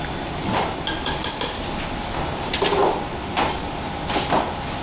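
Stainless-steel pots and utensils clinking and knocking: a quick run of light metallic clinks in the first second and a half, then three duller knocks a little under a second apart, over a steady background hum.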